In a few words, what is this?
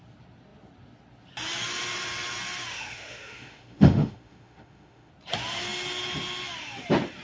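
cordless drill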